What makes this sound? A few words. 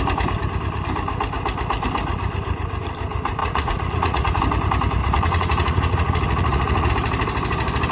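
tractor engine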